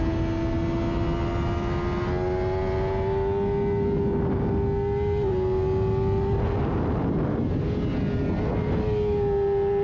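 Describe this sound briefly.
Inline-four engine of a 2007 Suzuki GSX-R600 sport bike at racing speed, heard from an onboard camera with wind rush. Its pitch climbs steadily under throttle and drops briefly at each gear change, about a handful of times.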